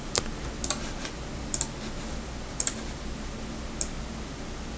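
A computer mouse clicking now and then, about five separate clicks over a few seconds, with a faint steady low hum underneath.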